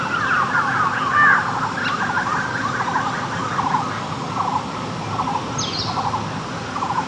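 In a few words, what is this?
bird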